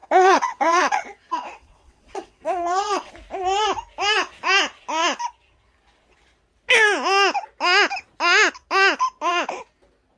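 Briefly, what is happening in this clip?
Newborn baby crying from hunger.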